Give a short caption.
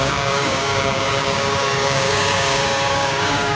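Steady drone of propellers from an aircraft overhead, with a slowly shifting, phasing quality as it moves.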